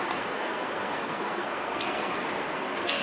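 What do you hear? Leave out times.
A few small, sharp clicks from hands working a light microscope's stage and objectives.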